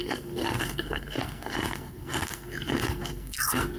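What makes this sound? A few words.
ice chewing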